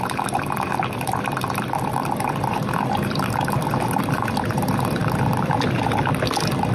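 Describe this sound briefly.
Keurig K Duo Plus single-serve brewer pouring a thin stream of coffee into a tall ceramic mug: a steady trickle of liquid over the machine running.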